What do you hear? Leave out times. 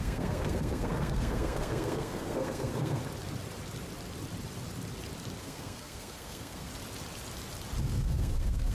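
Thunderstorm: steady rain with rumbles of thunder.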